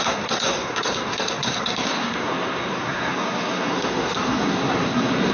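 Level-crossing boom barriers clattering as they come to rest at the bottom of their travel: a quick run of sharp mechanical clicks that thins out over about two seconds. Near the end a car is heard drawing up to the closed crossing.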